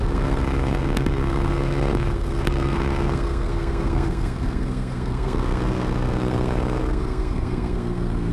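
Yamaha R15M's single-cylinder engine running through an SC Project full-system exhaust at highway speed, a steady note as the bike eases off from about 129 to 105 km/h.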